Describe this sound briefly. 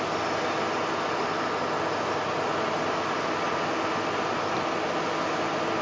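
Steady machinery drone from a parked jet airliner and its ramp equipment at the gate: an even hum with several constant tones.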